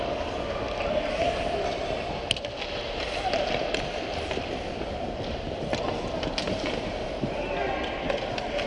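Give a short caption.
Youth ice hockey play heard from the ice: skates scraping, and sticks and puck clacking in frequent sharp knocks. Indistinct shouting echoes in the rink.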